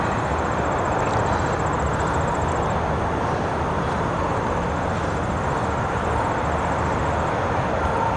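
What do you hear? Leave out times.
Small engine of a radio-controlled model autogyro running steadily while its rotor spins up on the takeoff roll.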